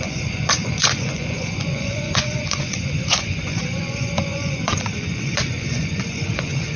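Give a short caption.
A hand-held blade chopping branches.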